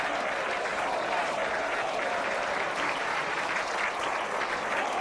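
A large assembled crowd applauding, a dense, steady clatter of many hands.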